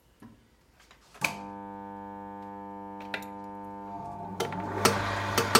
Sound effects > Other mechanisms, engines, machines
Eyelet machine Sewing Workshop
An eyelet machine ("occhiellatrice" in italian) start, idle, run, and stop. Sartoria Sacripante, Verona, Italia, december 2025 Recorded with Audix SCX-One-Hc & Tascam FR-AV2